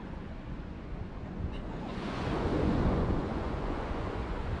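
Sea waves breaking on a sandy beach. One wave swells up about two seconds in and then eases off as it washes out. Wind rumbles on the microphone throughout.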